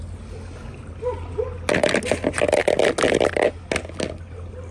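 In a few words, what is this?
water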